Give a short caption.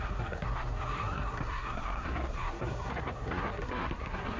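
Kawasaki GPz250 Belt Drive motorcycle engine running at a steady cruise, with wind buffeting the microphone.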